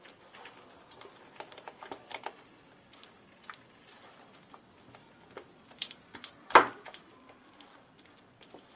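Silicone spatula stirring a thick chocolate mixture in a glass bowl: irregular light clicks and scrapes against the glass, with one louder knock about six and a half seconds in.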